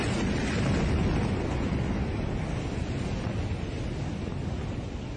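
Loud, steady rumbling roar from a huge explosion, heaviest in the low end and buffeting the phone's microphone like strong wind. It starts abruptly just after the start and cuts off suddenly near the end.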